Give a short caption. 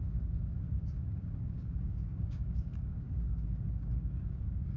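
Steady low rumble heard from the open bridge wing of a container ship under way, with a faint steady higher tone and a few scattered faint ticks.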